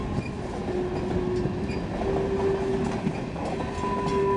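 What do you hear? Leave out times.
Canadian National freight train's cars rolling past: a steady rumble and clatter of steel wheels on the rails, with high wheel squeal that wavers in pitch and comes and goes.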